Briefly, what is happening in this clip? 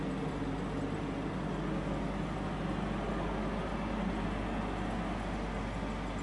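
Hempel PD 90 automatic round-stick sanding machine running steadily, its 4 kW spindle motor and belt drive making a constant mechanical noise with a low hum.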